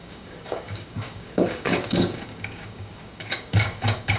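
Steel wrench, nut and washers on a threaded rod clinking as they are handled. There are a few sharp metallic clinks about two seconds in, then a quicker run of lighter ticks near the end.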